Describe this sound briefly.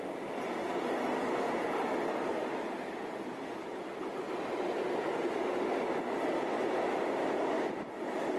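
Long freight train of flat wagons loaded with steel coils passing close by behind an electric locomotive.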